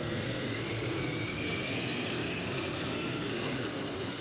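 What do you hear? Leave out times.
Multi-turbine modified pulling tractor 'Iwan' running its gas turbines at full power while it drags the brake sled. A steady high-pitched turbine whine over a dense jet-like rush, with one tone rising slowly.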